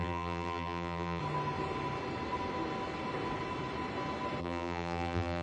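New York City subway car standing at a station: a steady hum from its ventilation and electrical equipment with a high whine that dips and fades about four and a half seconds in. A few dull low thumps come near the start and toward the end.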